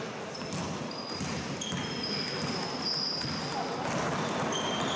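Basketball game on an indoor court: sneakers squeaking in short high chirps on the hall floor and the ball thudding as it is dribbled, over a steady echoing hubbub with voices.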